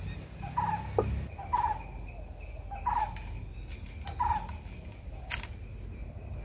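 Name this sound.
bird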